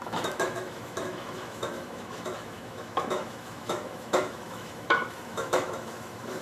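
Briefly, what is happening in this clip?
Wooden spoon stirring a thick tomato and spice paste in an aluminium pot, knocking and scraping irregularly against the pot's bottom and sides, over a steady low hum.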